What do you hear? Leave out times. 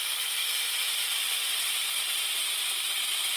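Electric angle grinder fitted with an 11.5-inch chainsaw bar-and-chain kit, running with its chain cutting into a tree branch.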